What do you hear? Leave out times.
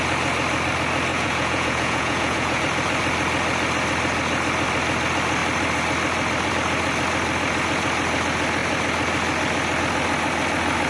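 Hino diesel engine running steadily under load: a continuous low drone with a fast, even firing beat.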